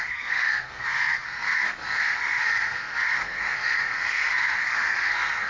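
Crows cawing in a rapid, almost unbroken run, about two caws a second.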